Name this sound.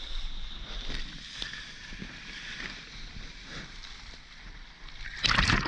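water splashing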